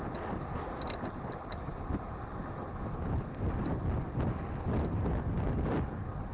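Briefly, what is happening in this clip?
Wind buffeting the microphone of a handlebar-mounted camera on a moving road bike, a loud, uneven rumble mixed with tyre noise on the paved lane. Scattered small clicks and rattles run through it.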